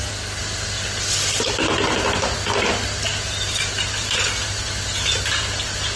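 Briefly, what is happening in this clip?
Steel AK-47 parts clinking and rattling against one another and their metal tray or bucket as they are handled in a liquid bath, over a steady low hum.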